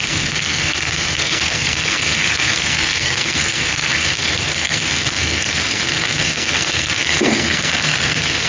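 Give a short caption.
Beef and bell-pepper kebabs sizzling steadily on a hot ridged grill pan, a continuous frying hiss with fine pops.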